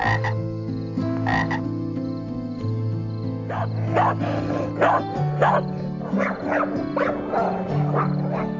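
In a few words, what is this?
frog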